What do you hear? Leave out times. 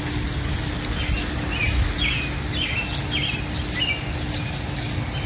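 Backyard ambience: a steady low rumble and a faint steady hum.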